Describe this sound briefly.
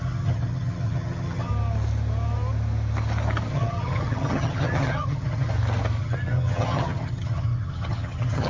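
Pickup truck's engine running low and steady as the truck crawls over rock ledges.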